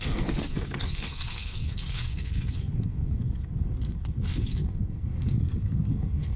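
Clinking and rattling from gear being handled in a kayak: one burst of about two and a half seconds near the start and a shorter one midway, over a steady low rumble.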